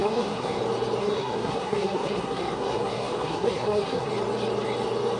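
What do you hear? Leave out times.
Sunnen honing machine running with its mandrel spinning, its honing stones being trued against a hand-held truing sleeve. A steady motor hum with a gritty rasp of stone on the sleeve.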